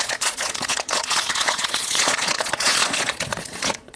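Wrapper of a 2017 Topps Fire baseball card pack being torn open and crinkled in the hands: a dense, crackling rustle that stops about four seconds in.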